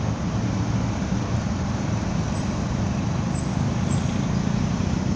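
Steady hum of dense, slow-moving road traffic on a congested expressway, with a brief low thump just after the start.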